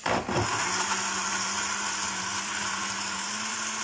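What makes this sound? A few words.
blender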